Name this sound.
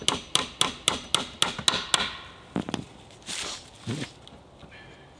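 hammer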